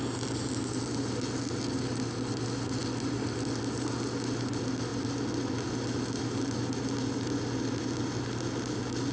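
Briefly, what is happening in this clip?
Stick-welding arc burning hardfacing electrodes.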